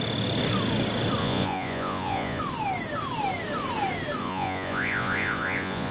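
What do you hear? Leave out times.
Car alarm working through its tone cycle: a steady high tone.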